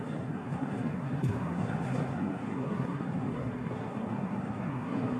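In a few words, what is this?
handling noise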